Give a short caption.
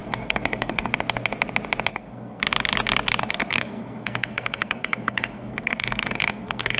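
Typing on a mechanical keyboard with lubed Akko CS Silver linear switches in a Tofu65 V3 with a brass plate and Cherry-profile PBT keycaps: a fast, continuous stream of key clacks as the keys bottom out, with a few short pauses.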